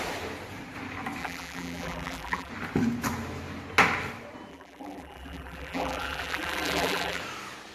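Paintbrush strokes swishing and scraping across a wall as paint is brushed along the edge above the tiles. There are a few clicks about three seconds in and a sharp knock about four seconds in.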